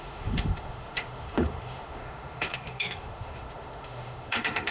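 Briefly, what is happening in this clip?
Metal clinks and knocks of a ball joint press being fitted and adjusted on a truck's front steering knuckle.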